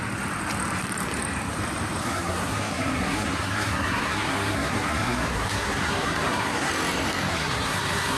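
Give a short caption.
Road traffic noise from passing cars and minibuses.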